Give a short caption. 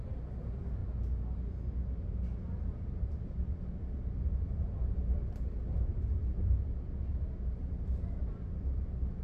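Inside a 1962 Budd gallery commuter car moving along the line: steady low rumble of the car's wheels on the rails.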